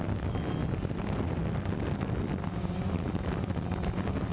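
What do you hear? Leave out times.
Multirotor drone's motors and propellers humming steadily, picked up by its own onboard camera, with wind noise buffeting the microphone.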